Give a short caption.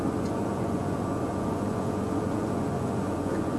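A steady mechanical hum with a few constant held tones over a faint hiss.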